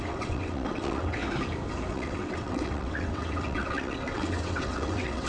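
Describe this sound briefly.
Chef's knife slicing an onion on a plastic cutting board, giving a few sharp, irregularly spaced knocks as the blade meets the board. A steady hiss runs underneath throughout.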